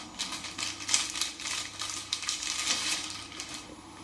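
Paper and a book being handled: a string of short, crisp rustles and light knocks.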